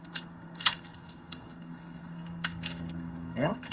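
Light plastic and metal clicks from a leaf blower's recoil starter pulley and coiled spring being turned over by hand, a handful of separate ticks with the sharpest about a second in.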